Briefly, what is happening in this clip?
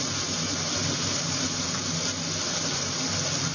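Onions and tomatoes frying in hot oil in an iron kadai: a steady sizzling hiss, with a steady low hum underneath.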